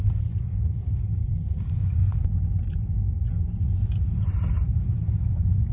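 Steady low road and engine rumble inside a moving car's cabin, with a few faint bites and crunches from a sandwich being eaten.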